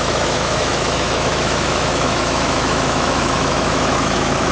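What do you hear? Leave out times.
Small walk-behind rice combine harvester running steadily while it cuts and threshes standing rice: a loud, even mechanical noise of its engine and threshing drum.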